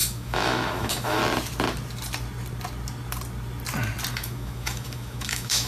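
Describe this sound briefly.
Plastic shrink wrap on a DVD case being cut with scissors and torn and peeled off, crinkling with scattered sharp snips and clicks.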